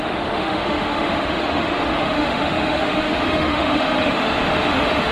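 Express train hauled by an electric locomotive approaching: a steady rumble with a faint hum, growing slowly louder.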